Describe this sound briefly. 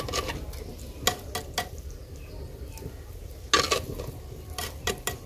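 Stainless steel tongs clicking and clinking against the rims of earthenware pots as boiled chicken pieces are lifted out of the broth, in irregular scattered clicks with a few louder clusters.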